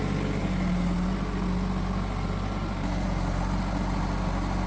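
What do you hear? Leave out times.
Diesel engine of heavy machinery running steadily.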